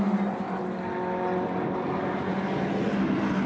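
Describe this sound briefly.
IMSA GT and prototype race cars passing one after another at full throttle. Their engine notes climb and drop back again and again as they shift up through the gears, with several cars overlapping.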